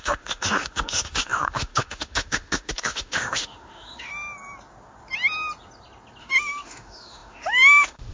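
A puppy eats noisily from a metal bowl of white granules, with rapid crunching for the first three and a half seconds. Then a cat meows four times, short calls about a second apart, the last longest and loudest.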